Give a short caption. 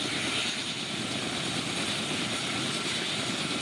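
Kamov Ka-32 helicopter running on the ground, its twin turboshaft engines and coaxial rotors turning steadily, with a thin high turbine whine over the rotor noise.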